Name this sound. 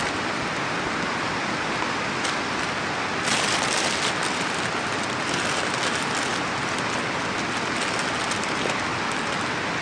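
hiss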